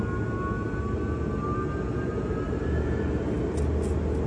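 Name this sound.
electric motor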